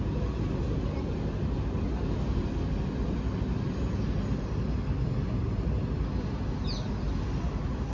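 Steady low outdoor rumble, flickering quickly in level, with a brief high falling chirp about six and a half seconds in.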